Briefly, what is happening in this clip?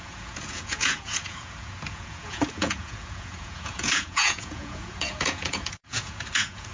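A kitchen knife and beetroot knocking on a plastic cutting board while the ends of peeled beetroot are cut off: scattered sharp taps.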